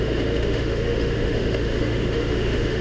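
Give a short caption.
Honda scooter's small engine running at a steady pace while being ridden, with a constant low rumble of engine and riding noise.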